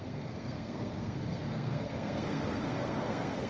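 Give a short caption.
A train hauled by a Class 47 diesel locomotive runs in at slowing speed.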